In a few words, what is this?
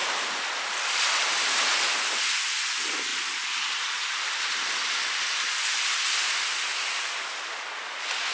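waves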